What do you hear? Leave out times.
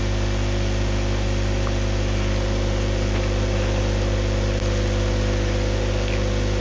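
Steady electrical hum with a layer of hiss: the recording's background noise, with no other sound.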